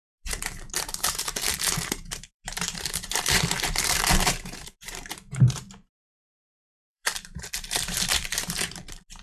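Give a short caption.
Plastic or foil trading-card pack wrappers being torn open and crinkled by hand, in a run of rustling bursts with short pauses between them.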